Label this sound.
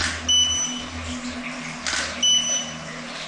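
studio strobe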